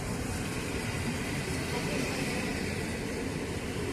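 PKP Intercity passenger coaches rolling slowly past along the platform, a steady rushing noise of wheels on rail.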